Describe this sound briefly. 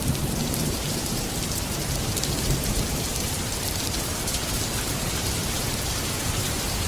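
Torrential rain pouring onto a wet brick-paved courtyard, a steady even hiss of falling water.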